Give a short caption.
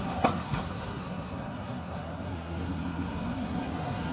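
Hyundai 215L crawler excavator's diesel engine running steadily while it digs and swings.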